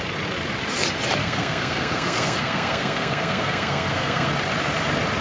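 New Holland tractor engine running steadily under load as it pulls a plough through the soil. Two short hisses come about half a second in, and a third near the middle.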